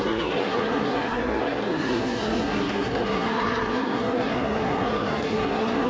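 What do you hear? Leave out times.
2023 Yamaha MT-10's crossplane inline-four engine running under way, heard from on the bike: its note climbs in pitch under throttle, drops sharply at gear changes a few times, and holds steady between climbs.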